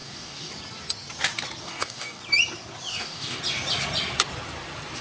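Sharp plastic clicks and knocks as circuit boards and wire connectors are handled and pulled inside the opened chassis of a CD and cassette boombox. A few short high chirps come in about halfway through.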